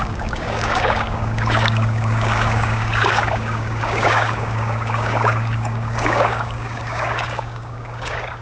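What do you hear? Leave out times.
Shallow stony stream babbling over rocks: a steady rush of water broken by frequent small splashes.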